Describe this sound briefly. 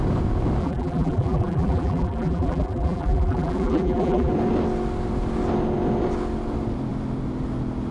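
Yamaha R1 sportbike's inline-four engine running at a steady speed while cruising, its engine note held at one pitch over a dense rush of road and wind noise.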